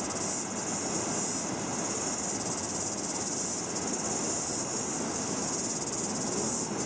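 A steady, high insect chorus with a few brief dips, over the low wash of surf breaking on the beach; the insect sound cuts off suddenly at the end.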